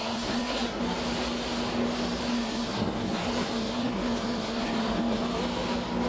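Vintage passenger cars of a steam excursion train rolling past: a steady rolling noise with a constant low hum under it.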